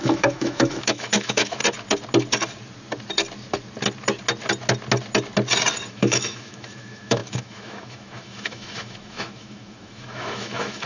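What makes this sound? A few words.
digging tool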